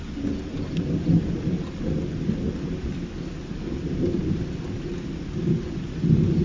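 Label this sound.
thunder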